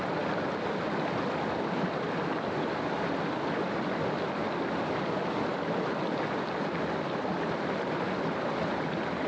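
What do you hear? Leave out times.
Loud, steady rush of flowing water, unchanging throughout.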